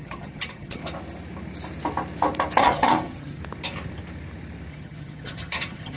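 Steel chain clinking and rattling as it is handled at the tail of a steel trailer, in scattered sharp clinks with a louder burst of clanks around the middle, over a steady low hum.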